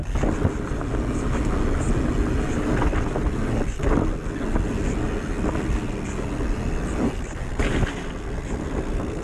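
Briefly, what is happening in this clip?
Off-road vehicle engine running on a muddy trail.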